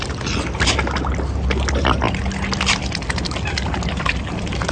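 Swans dabbling for food in shallow water: irregular small splashes, slurps and bill clicks as they sift among the reeds.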